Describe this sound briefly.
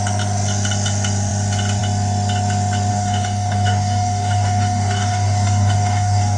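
Homemade Farnsworth-Hirsch-Meeks fusor running at power: a steady, loud electrical hum with a higher buzz, a fast, even crackle and a hiss over it.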